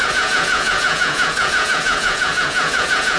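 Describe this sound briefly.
Car engine being cold-started.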